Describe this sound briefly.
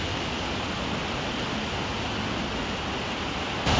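Outdoor street ambience of light breeze and distant traffic, recorded through a Rode VideoMic fitted with its foam windscreen.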